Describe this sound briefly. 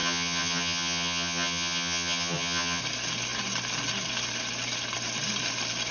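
Cheese frying in a pan inside a toaster oven: a steady sizzling hiss with a few sharp pops, over a steady low hum.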